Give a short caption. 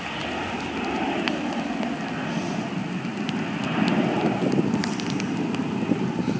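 Wind buffeting the microphone, with light rain and scattered sharp raindrop ticks.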